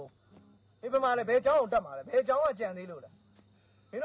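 A steady, high-pitched insect drone from crickets or cicadas runs without a break, heard most clearly in the pauses before and after a stretch of a man talking.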